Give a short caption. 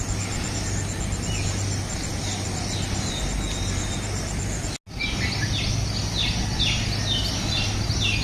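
Outdoor countryside ambience.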